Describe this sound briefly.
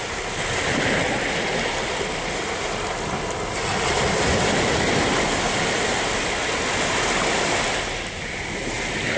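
Sea surf.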